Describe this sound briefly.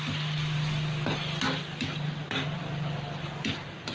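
Chicken pieces sizzling as they fry in a metal wok.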